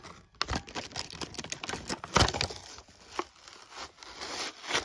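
Clear plastic blister packaging crinkling and crackling as it is pulled and torn open by hand, with a few sharp snaps.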